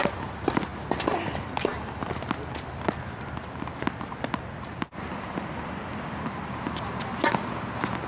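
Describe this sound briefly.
Tennis balls struck by rackets and bouncing on a hard court: a string of sharp, separate pops.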